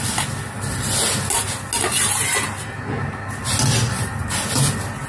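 Stainless steel wok of boiling water bubbling as straw mushrooms are dropped in from a wire spider strainer, with a series of sharp metal clinks of the strainer against the wok.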